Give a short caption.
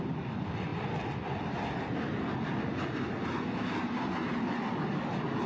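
F-35 Lightning II fighter jet flying low and slow overhead.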